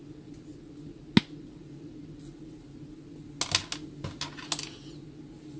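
Cutter jaws of a Commercial Electric crimping tool snipping through a wire: one sharp snap about one and a half seconds in. A brief cluster of small clicks and taps follows past the middle.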